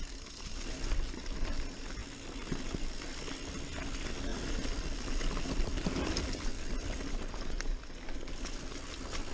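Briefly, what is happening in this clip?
Mountain bike riding fast down a dirt singletrack: wind rumbling on the action camera's microphone over the tyres rolling on dirt, with the bike rattling and clicking over bumps.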